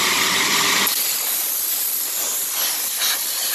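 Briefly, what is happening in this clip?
Park Industries Fastback edge polisher running on a granite backsplash strip.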